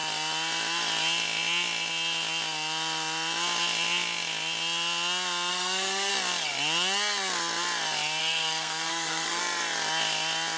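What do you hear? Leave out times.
Gasoline chainsaw ripping lengthwise along a log under steady throttle.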